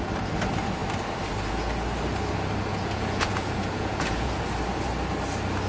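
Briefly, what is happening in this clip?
Inside a 2002 MCI D4000 coach bus under way: the Detroit Diesel Series 60 engine runs with a low rumble that rises and falls with load and gear, over steady road noise. A faint steady whine sits above it, with scattered small clicks and rattles from the cabin.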